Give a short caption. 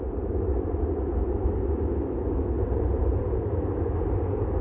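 Bombardier Global Express XRS business jet heard from afar on the runway.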